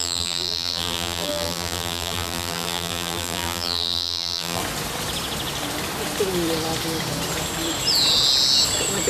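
A songbird repeats the same short, high phrase three times, about four seconds apart, over faint chirping and a steady outdoor background noise.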